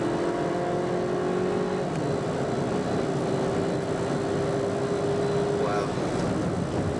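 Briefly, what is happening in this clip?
A car's engine and road noise while driving.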